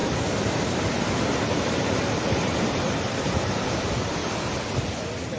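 Ocean surf washing over a sandy beach: a steady rushing of water that cuts in suddenly a moment after the start.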